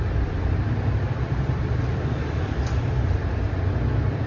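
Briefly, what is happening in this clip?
Cabin sound of a Mercedes-Benz O530 Citaro single-deck city bus on the move.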